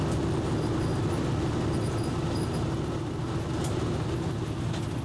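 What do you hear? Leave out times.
Piper Pawnee PA-25's piston engine and propeller droning loudly inside the cockpit.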